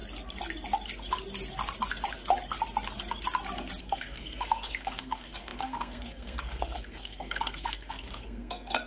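Wire whisk beating eggs in a glass bowl: rapid, irregular clicking of the wires against the glass over the wet slosh of the eggs, easing off about eight and a half seconds in.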